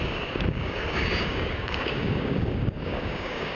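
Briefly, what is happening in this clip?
Ice skating heard from a camera worn by a hockey player: wind rushing over the microphone and skate blades scraping the ice in surges, with a few sharp clicks, about three.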